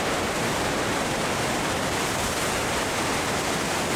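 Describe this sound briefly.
Heavy ocean surf breaking and washing over shoreline rocks: a steady, continuous rush of white water with no single wave standing out.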